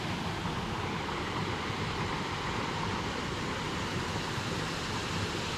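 Steady rushing noise of a river's flowing water.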